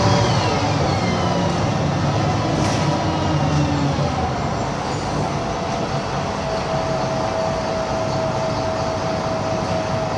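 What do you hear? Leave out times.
Ikarus 260.46 bus with a Rába D10 diesel and Voith Diwa automatic gearbox running, heard on board.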